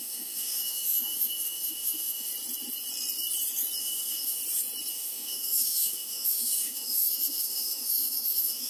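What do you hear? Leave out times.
Enchen Blackstone 3 rotary electric shaver running steadily against the skin, its three floating heads crackling as they cut beard stubble.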